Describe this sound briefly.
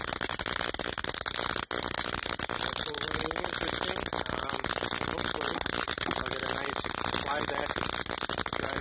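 High-voltage arc at the output wire of a Cockcroft-Walton voltage multiplier driven by a neon sign transformer, buzzing and crackling steadily.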